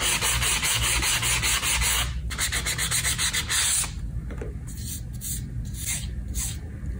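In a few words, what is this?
sanding block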